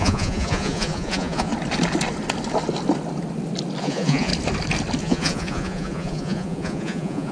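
A hooked lake sturgeon splashing at the surface beside the boat, water sloshing, with many short sharp ticks throughout; the splashing is strongest at the start and eases off.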